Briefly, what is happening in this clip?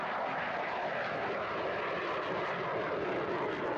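Boeing F-15QA Eagle's twin jet engines, a loud, steady rush of jet noise as the fighter flies a touch-and-go circuit.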